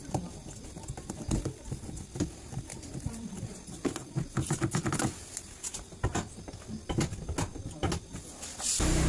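Scattered clicks and knocks of hands handling the plastic drain valve of a Sharp washing machine, the loudest about one and a half seconds in and seven and a half seconds in. Near the end a steady hum and hiss comes in abruptly.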